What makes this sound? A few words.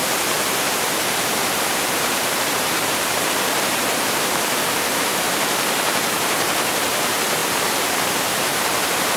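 dragster engine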